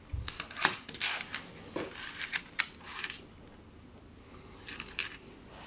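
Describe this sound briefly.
Small Lego-compatible plastic building bricks clicking and clattering as they are handled and pressed together, in irregular clusters with short pauses.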